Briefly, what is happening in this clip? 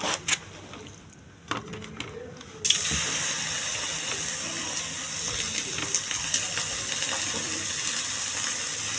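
A metal ladle clinking and scraping in an aluminium pressure cooker pot of goat broth.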